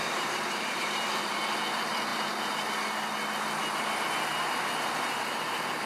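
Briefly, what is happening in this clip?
Diesel train running at the platform.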